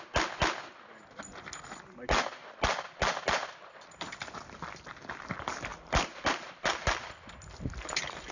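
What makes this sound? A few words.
pistol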